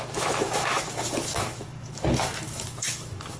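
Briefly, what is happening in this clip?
Hands handling a cardboard box and its packaging on a tabletop: scattered light rustles and clicks.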